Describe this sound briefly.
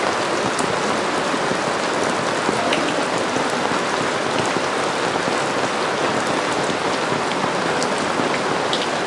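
Steady rain falling, an even hiss with a few sharper drop taps here and there.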